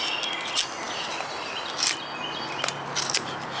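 Helle Temagami knife shaving curls off a wooden stick: a few short, crisp cutting strokes, about one a second, as the blade digs into the wood.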